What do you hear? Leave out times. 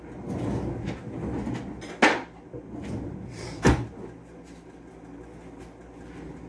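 Kitchen handling noises while a plastic spatula is fetched.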